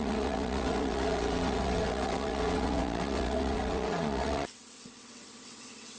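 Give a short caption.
Porsche 911 Carrera 4 GTS flat-six engine running as the car creeps forward at low speed.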